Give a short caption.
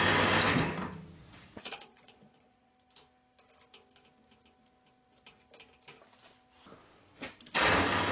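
Milling machine running with the cutter machining a metal soft jaw: a steady machine hum and cutting noise.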